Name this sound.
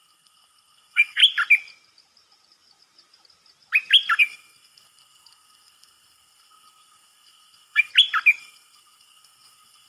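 bulbul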